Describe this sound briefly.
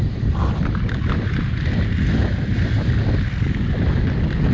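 Wind buffeting the camera microphone at speed: a steady, heavy low rumble with a rushing hiss above it.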